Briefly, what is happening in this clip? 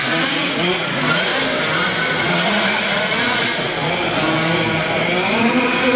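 Small nitro glow engines of radio-controlled trucks revving up and down, several at once and overlapping, without a break.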